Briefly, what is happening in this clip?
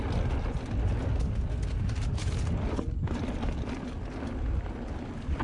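Wind buffeting the microphone and the rumble of mountain-bike tyres rolling fast over hard-packed dirt singletrack, with a few sharp rattles from the bike over bumps.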